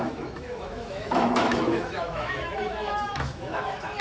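Overlapping chatter of several people talking at once in a large, echoing coffee-shop hall, no single voice standing out, with a louder stretch about one and a half seconds in.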